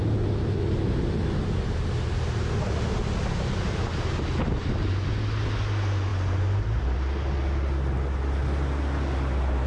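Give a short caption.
Bass boat's outboard motor running under way.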